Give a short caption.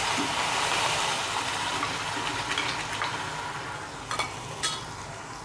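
Wet ground masala paste sizzling in hot tempering oil in a non-stick kadhai. The sizzle starts suddenly as the paste goes in and slowly dies down, with a few light clicks of a spatula.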